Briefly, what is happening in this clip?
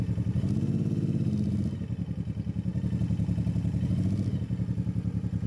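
Motorcycle engine running under way, its revs rising and falling several times.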